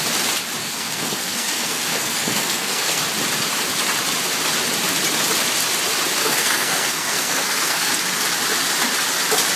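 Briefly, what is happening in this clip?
A hailstorm: hail and rain pouring down steadily, a dense even hiss with a few sharper ticks of stones striking.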